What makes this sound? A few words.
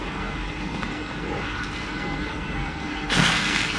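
plastic wrapping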